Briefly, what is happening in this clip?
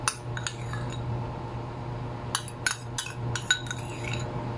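Metal spoon scraping and clinking against glass as tomato sauce is scraped out of a small glass bowl.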